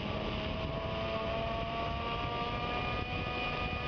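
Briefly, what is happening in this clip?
Bixler RC plane's electric pusher motor and propeller running steadily in flight, heard from the onboard camera, its whine slowly rising and falling in pitch, over wind rushing across the microphone.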